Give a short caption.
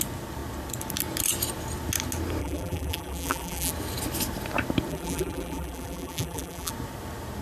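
Lock pick and tension wrench working the pin tumblers of an American Lock 1100 padlock: irregular small, sharp metallic clicks and light scraping as the pins are picked.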